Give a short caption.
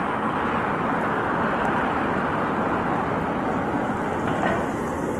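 VL10 electric locomotive hauling a freight train on approach: a steady rushing noise of the locomotive and train running.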